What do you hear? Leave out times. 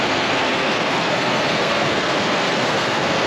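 Rocky mountain stream rushing steadily over stones, an even, unbroken water rush.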